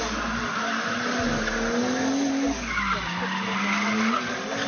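Nissan 240SX with an RB20DET turbocharged straight-six drifting, engine held high in the revs over the continuous hiss of sliding tyres. The engine pitch drops about three seconds in, then climbs again.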